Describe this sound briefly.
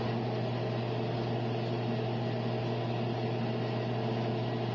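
Spatula stirring a chicken and vegetable filling in a pan.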